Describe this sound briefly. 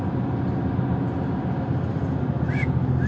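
Vehicle engine heard from inside the cab while driving, a steady low drone with road noise.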